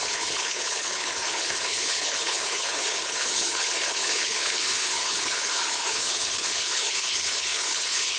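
Raw chicken pieces sizzling loudly in hot ghee with fried onions in a metal pot as they are stirred with a spoon: a steady frying hiss.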